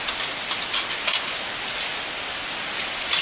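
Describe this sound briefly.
Small twig fire burning in a compact metal Element wood stove, giving off scattered light crackles and ticks at an uneven pace.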